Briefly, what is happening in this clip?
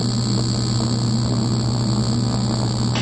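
AC TIG welding arc on aluminium, from an Eastwood TIG 200, buzzing steadily as filler rod is fed in to fill a hole.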